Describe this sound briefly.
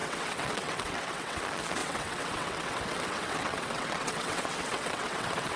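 Steady monsoon rain falling, a dense even hiss of drops with many tiny ticks.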